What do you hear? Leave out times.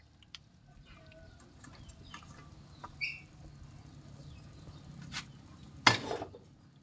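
Metal spatula scraping and stirring pork and long beans in a steel wok.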